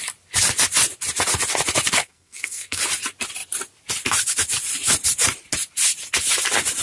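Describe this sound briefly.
A cloth rag wiping and rubbing over a petrol brush cutter's engine parts in gloved hands, in irregular scrubbing strokes broken by short pauses.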